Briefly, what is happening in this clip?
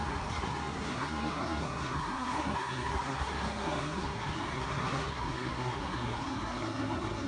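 Engine and running gear of an armoured military vehicle, heard from on board as it drives across grass: a loud, steady drone whose pitch drifts slowly up and down.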